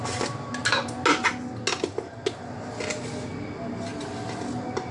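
A few scattered clinks and knocks of kitchen dishes and utensils being handled, the loudest a little over a second in.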